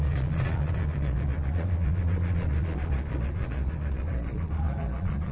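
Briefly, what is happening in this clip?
Power sander grinding down the edge of a carbon fiber hood.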